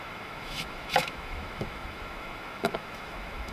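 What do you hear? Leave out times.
Kitchen knife cutting through a peeled onion and knocking on a wooden cutting board.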